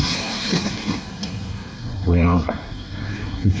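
Brief snatches of a man's voice, a short mumble about halfway through and the start of speech at the very end, over quiet outdoor background with a few faint clicks.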